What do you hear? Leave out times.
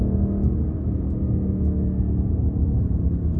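Ford Mustang GT's 5.0-litre V8 exhaust, heard close up at the tailpipe while driving, its revs rising and falling repeatedly as it accelerates and eases off.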